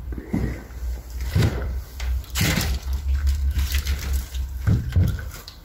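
Footsteps crunching over plaster debris on a floor: a few separate steps and crunches, the loudest about two and a half seconds in, over a low rumble.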